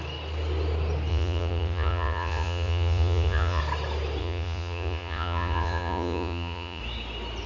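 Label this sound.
turkey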